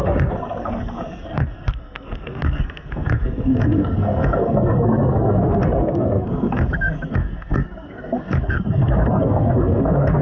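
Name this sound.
scuba bubbles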